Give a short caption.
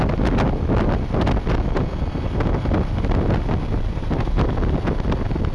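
Loud wind rush over the camera microphone mixed with the BMW K1200R Sport's inline-four engine running at road speed.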